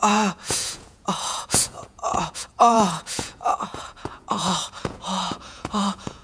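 A man gasping and moaning in pain, again and again: short sharp in-breaths between brief pained groans.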